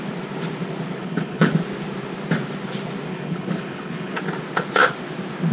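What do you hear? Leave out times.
Metal engine parts clinking and knocking as they are handled and set down on a workbench.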